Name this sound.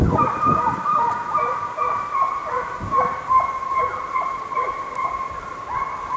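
hound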